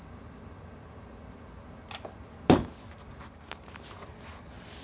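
A faint click, then a single sharp knock about two and a half seconds in, as the controls of the meter are handled, over a steady low hum of room tone.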